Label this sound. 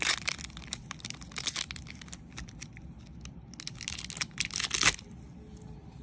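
card pack wrapper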